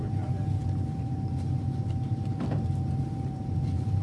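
Steady low hum of a meeting room's machinery, with a thin constant high tone above it and one brief faint noise a little past halfway.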